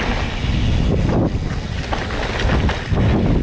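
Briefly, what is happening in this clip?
Wind buffeting an action camera's microphone as a mountain bike rides along a dirt and gravel trail, with the rumble of the tyres and scattered short knocks from the bike going over bumps.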